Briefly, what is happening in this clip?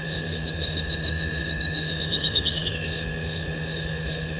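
Night chorus of insects and frogs.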